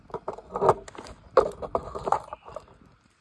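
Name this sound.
dishes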